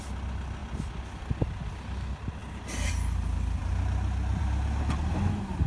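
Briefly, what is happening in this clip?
CAT 428F backhoe loader's diesel engine running under load while the backhoe works, with a few knocks.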